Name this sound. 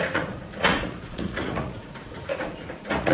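car parts handling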